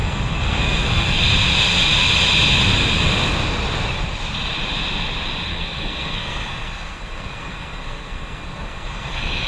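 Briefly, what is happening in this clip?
Airflow rushing over the camera microphone during a paraglider flight.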